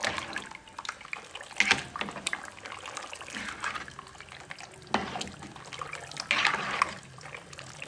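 Metal spoon stirring macaroni in a pot of boiling water: water sloshing and bubbling, with irregular clinks and scrapes of the spoon against the metal pot.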